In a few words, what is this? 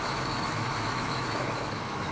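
motor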